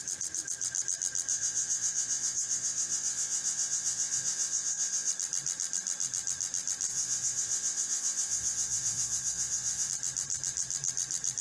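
Shop-built Timken-type oil load tester running under a heavy stack of lever weights: the steel ring turning against the oiled steel test block gives a loud, high-pitched sound with a rapid, even pulsing. The oil is being pushed toward its load limit on a hot machine.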